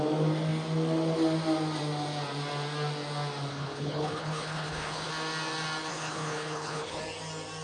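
A machine running steadily: a constant hum with a hiss above it.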